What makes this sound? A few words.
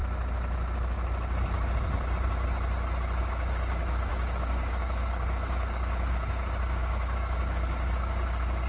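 truck engine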